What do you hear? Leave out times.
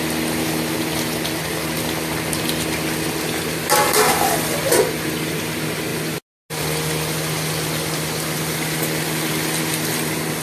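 Chicken curry sizzling and simmering in a metal pot, a steady hiss over a constant low hum.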